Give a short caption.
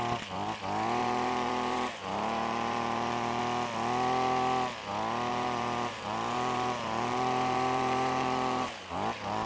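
Webb petrol pole hedge trimmer's small engine running at high revs while cutting a box hedge.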